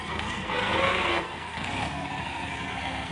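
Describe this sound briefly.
Tractor diesel engines running.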